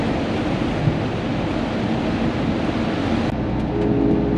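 Heavy rain and road spray rushing against a truck cab on the move. The rush cuts off suddenly about three and a half seconds in as the truck passes under an elevated roadway, leaving the steady hum of the truck's engine with a few faint ticks.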